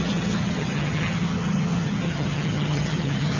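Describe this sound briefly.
A vehicle engine idling with a steady low hum over a hiss of street noise.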